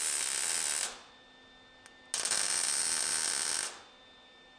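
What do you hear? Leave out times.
MIG welder laying five short tack welds on steel.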